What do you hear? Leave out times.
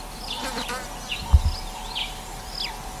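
Natural bush ambience: a steady insect buzz.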